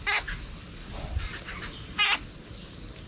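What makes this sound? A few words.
jungle babbler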